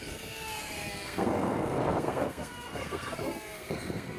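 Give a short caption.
Radio-controlled model airplane flying past, its motor and propeller whine sliding down in pitch as it goes by. Gusts of wind rumble on the microphone at times.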